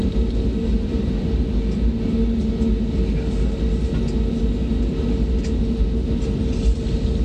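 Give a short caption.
Cabin noise of an Airbus A320 taxiing: a steady low rumble from the engines and undercarriage, with a constant mid-pitched hum over it.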